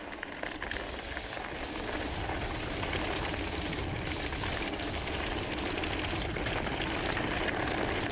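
Mountain bike rolling over rough trail: a steady rumble of tyres and rattling bike with wind noise on the camera's microphone, growing louder about a second in and easing near the end.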